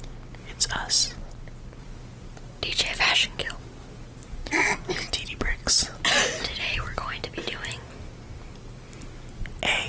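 Whispering close to a microphone in short separate bursts, ASMR-style, with faint mouth clicks between them.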